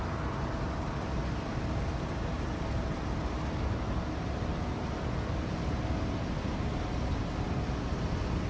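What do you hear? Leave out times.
Case IH Axial-Flow combine harvester running steadily while cutting soybeans, an even engine and machinery sound that slowly grows louder.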